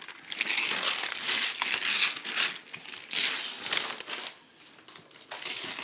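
Christmas wrapping paper being ripped and crumpled off a boxed present: a run of tearing and crinkling for about four seconds, a short lull, then more crinkling near the end.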